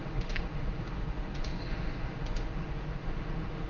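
A few sharp computer mouse and keyboard clicks, some in quick pairs, over a low steady hum.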